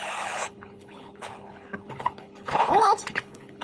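A breath blown into a water-filled latex balloon: a short rush of air lasting under a second, followed by light rubbing and squeaking of the rubber as the balloon's neck is handled, with a brief rising-and-falling pitched sound about three seconds in.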